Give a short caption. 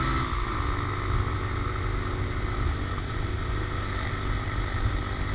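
Motorcycle riding with heavy wind rumble on the microphone.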